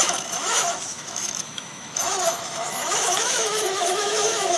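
Brushed 540-size electric motor and gear drivetrain of an Axial SCX10 RC rock crawler whining under load as it climbs rock; the whine comes in about two seconds in and wavers in pitch with the throttle. Short scrabbling clicks from the tyres and chassis on rock come earlier.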